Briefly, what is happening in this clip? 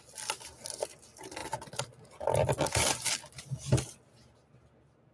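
A cardboard trading-card blaster box being handled and torn open by hand: repeated bursts of tearing and rustling cardboard.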